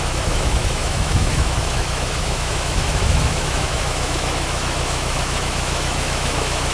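Water gushing through the leaky wooden gates of a canal lock and splashing into the emptying chamber, a steady rushing, with a low rumble underneath and a brief louder thump right at the start.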